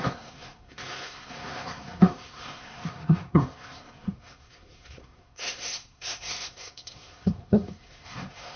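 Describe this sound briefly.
A hand tool scrapes paint and rust off a steel generator fuel tank, in irregular rasping strokes with light metallic knocks.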